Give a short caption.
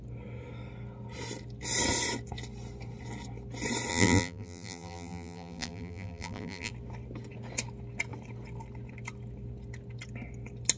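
Close-up eating of cup ramen noodles with chopsticks: chewing with many small clicks and smacks, broken by a handful of short, loud slurps. A steady low hum runs underneath.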